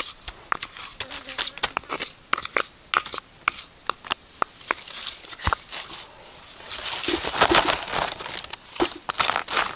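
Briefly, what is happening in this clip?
Sharp, irregular clicks and knocks of a pestle working chilies in a small mortar.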